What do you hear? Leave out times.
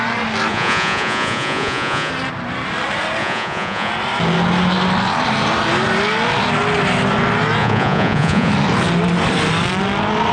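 Several drift cars running together, their engines revving up and falling back over and over, with tyres squealing as they slide.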